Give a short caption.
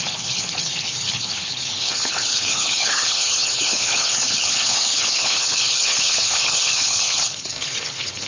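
Pieces of snakehead fish sizzling steadily as they fry in hot oil in a wok.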